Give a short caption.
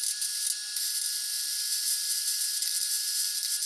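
Hobart Handler 190 MIG welder arc hissing and crackling as an angle-iron lip is welded onto a steel smoker firebox.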